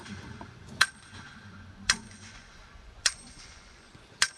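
Sharp clanking knocks repeated evenly, five strikes about a second apart, each with a short ring, as of something being hammered.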